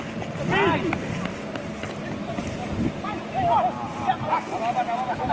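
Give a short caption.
Short, scattered shouts and calls from football players across an open pitch, distant and unclear, over a faint steady hum.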